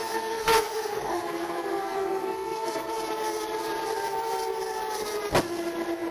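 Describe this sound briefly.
Turismo Carretera race cars' engines running at high revs around the circuit, a steady high-pitched drone that drifts slowly in pitch.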